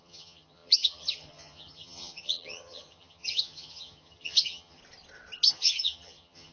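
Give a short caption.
European goldfinches chirping and twittering in short, high notes that come in scattered bursts, some in quick runs.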